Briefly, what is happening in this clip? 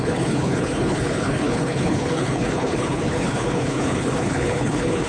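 Plastic film washing and recycling line running: a steady mechanical din of motors and washers, with the blower of the drying pipe blowing washed film flakes into the silo.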